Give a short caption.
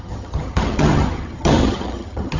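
Punches landing on a heavy punching bag.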